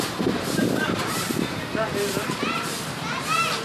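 Background chatter of visitors' voices, with a few short high-pitched calls that sound like children, but no clear words.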